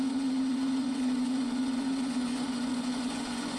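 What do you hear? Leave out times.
Drill press converted to a mill, spindle running at about 5,000 RPM as a blue nano-coated 2 mm end mill takes light passes of about a quarter millimetre through a hardened steel bolt head.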